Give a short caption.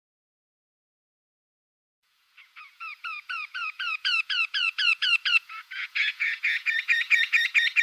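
Eurasian wryneck singing.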